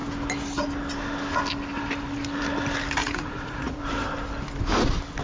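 Rusty iron finds clicking and tapping as they are handled and set down on a stone parapet, over a steady low engine hum from road traffic. A louder thump about four and a half seconds in.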